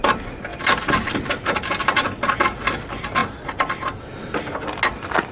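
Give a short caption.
Irregular clicking, tapping and rubbing of plastic and metal as a replacement van headlight and its housing are handled and worked into place by hand.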